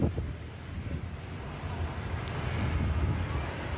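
Wind buffeting an outdoor microphone, a steady low rumble, over road traffic.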